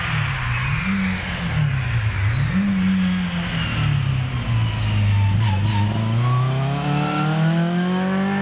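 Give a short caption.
Race car engines at hard throttle on a circuit.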